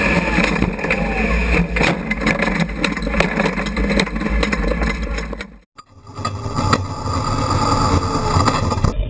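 Jimco Class One off-road race car driving fast over desert dirt, close to the front suspension: engine running, with frequent knocks and clatters. About halfway through the sound cuts out for a moment and resumes duller.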